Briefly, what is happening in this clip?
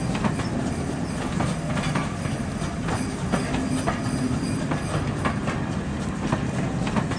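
Train running along the track.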